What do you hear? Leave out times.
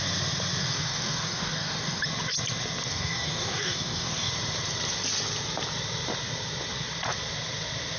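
A motor vehicle engine running nearby.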